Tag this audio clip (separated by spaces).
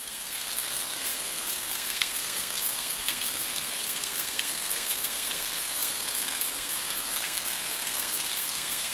crickets drops field-recording insects nature rain